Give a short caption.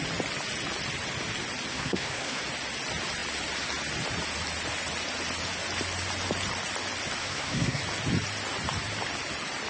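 Heavy downpour pouring onto a paved lane and roadside plants, a steady hiss with a few sharp taps scattered through it.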